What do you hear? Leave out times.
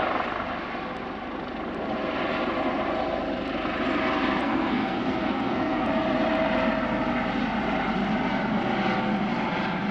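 Eurocopter AS365 Dauphin air-ambulance helicopter lifting off from hover and climbing away, loud throughout. Its rotor and turbine sound carries several whining tones that drift slowly in pitch as it moves.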